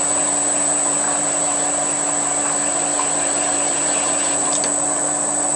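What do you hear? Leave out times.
Small metal lathe running steadily, its motor and drive giving a constant hum and whine while a tool cuts the ring held in the chuck.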